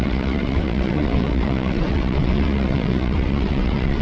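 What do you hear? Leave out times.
Distant jet airliner engines on the takeoff roll, a steady low rumble that holds at an even level.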